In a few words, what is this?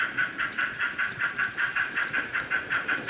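model train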